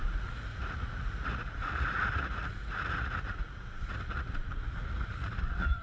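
Rigid inflatable speedboat running fast over the water: the engine's steady drone under heavy wind buffeting on the microphone, with spray hitting the boat.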